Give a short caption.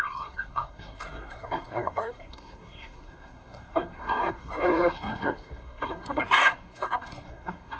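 Rhode Island Red hens clucking and giving short calls as they feed, with many quick ticks and rustles from pecking at greens and gravel.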